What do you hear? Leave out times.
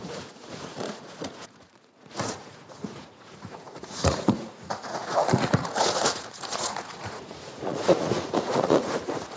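Large cardboard shipping box for a miter saw being handled and opened: cardboard flaps scraping and knocking.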